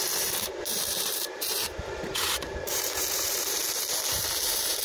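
Stick (MMA) welding arc from a 2.5 mm rutile electrode crackling and hissing steadily on steel tube, with a few brief breaks.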